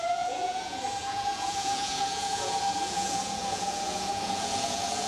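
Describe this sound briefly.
Hanshin Mukogawa Line electric train's traction motors whining as it accelerates away.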